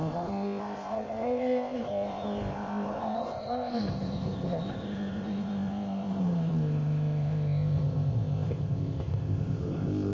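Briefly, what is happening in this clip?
Motorcycle engine with its muffler removed, leaving only the bare pipe, accelerating hard from a stop.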